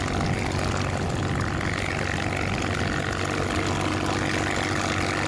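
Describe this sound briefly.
P-51D Mustang's Packard Merlin V-12 engine running steadily at idle, the four-blade propeller turning.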